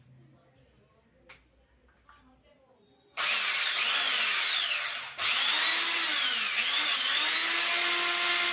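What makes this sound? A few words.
electric drill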